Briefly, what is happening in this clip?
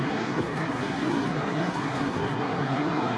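Airbus A400M's four TP400 turboprop engines running steadily through approach and landing roll.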